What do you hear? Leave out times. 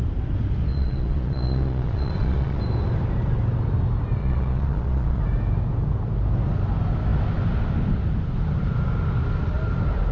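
Steady wind rumble on the microphone with road and traffic noise from a vehicle moving along a city street.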